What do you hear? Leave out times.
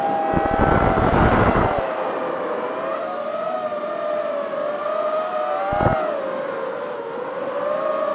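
FPV quadcopter's electric motors and propellers whining, the pitch swinging up and down as the throttle changes.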